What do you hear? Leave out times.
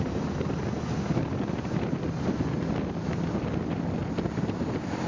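Heavy wind buffeting on the microphone of a camera on a moving vehicle, with a low, steady engine rumble underneath.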